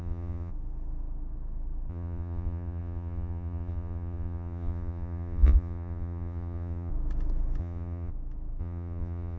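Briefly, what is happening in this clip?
A steady, low engine hum with no change in pitch, as of a car's engine running.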